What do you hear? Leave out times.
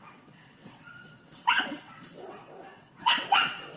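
Deutscher Jagdterrier barking without pause at a wild boar it is holding at bay.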